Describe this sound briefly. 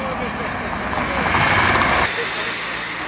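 Road traffic passing close by, with people talking in the background.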